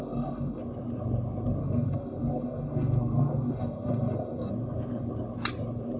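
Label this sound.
hum and clicks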